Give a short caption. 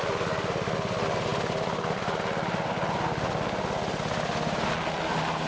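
UH-60 Black Hawk helicopter hovering, its rotor and turbine engines running steadily.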